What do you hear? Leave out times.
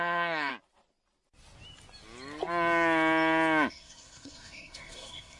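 Cows mooing.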